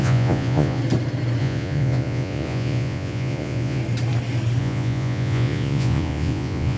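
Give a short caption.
Portable drum concrete mixer running with a steady, loud motor drone, with a few light knocks and clicks over it.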